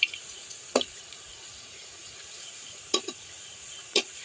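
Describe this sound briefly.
Gulab jamun balls deep-frying in oil in a metal wok: a faint steady sizzle with scattered sharp clicks and pops.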